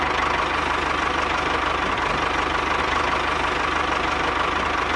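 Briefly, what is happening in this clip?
Tractor engine running steadily.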